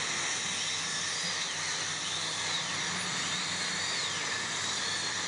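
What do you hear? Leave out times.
Dentist's drill running steadily with a high whine that keeps dipping and rising in pitch as it works on the teeth.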